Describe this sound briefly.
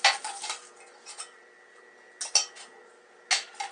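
Kitchen storage canisters and their lids being handled and set down: many sharp clinks and knocks in irregular succession.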